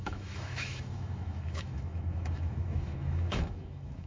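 A pickup truck's rear door shut with a single loud thump about three and a half seconds in, after a few light clicks in the first second, over a steady low hum.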